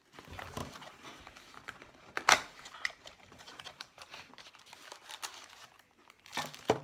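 Cardboard trading-card box being handled and opened by hand: rustling, crinkling and small clicks, with one sharp knock about two and a half seconds in.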